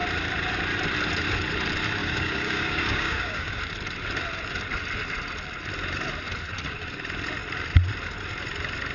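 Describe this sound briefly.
Racing kart engine heard from an onboard camera, revving up and dropping back again and again as the kart laps, over a steady rush of wind and snow noise. Four sharp knocks.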